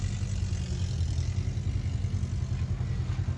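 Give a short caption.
Side-by-side UTV engine idling steadily with a low rumble.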